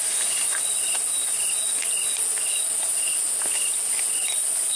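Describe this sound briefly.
Night chorus of crickets and other insects.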